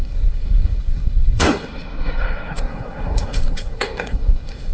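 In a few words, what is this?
rifle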